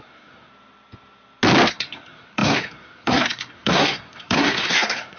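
A claw hammer striking a wooden board, with six heavy blows starting about a second in, roughly one every second or less, each a sharp crack with a short ring. It is smashing small plastic Mega Bloks figures.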